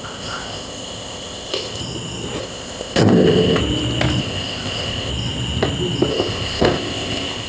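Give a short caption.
Scattered clicks, taps and knocks of small tools and parts being handled while a relay is fitted to a subwoofer amplifier board.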